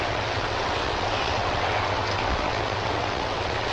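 Steady, even outdoor background hiss with a low hum, and a faint tick about two and a half seconds in.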